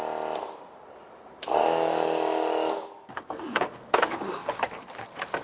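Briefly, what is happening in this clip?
A twin-cylinder 12-volt air compressor running in short runs.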